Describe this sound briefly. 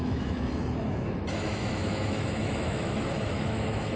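Steady low rumble of heavy mining machinery: large walking draglines at work.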